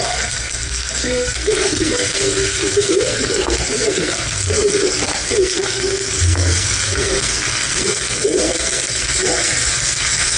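Pork belly sizzling on a grill pan, with occasional sharp clicks of kitchen scissors and metal tongs as the meat is cut.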